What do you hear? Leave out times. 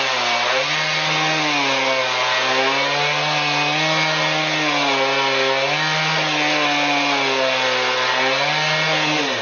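Two-stroke chainsaw mounted on a homemade chainsaw mill, running at high revs under load while ripping a log lengthwise.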